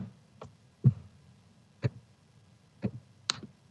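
Scattered sharp clicks and ticks on a video-call audio feed, about one a second at first and closer together near the end, over a faint low hum.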